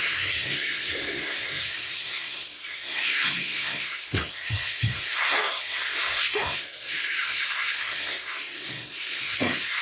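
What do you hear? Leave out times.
Water spraying steadily from a handheld shower into a bathtub as hair is rinsed under it, with scattered small knocks.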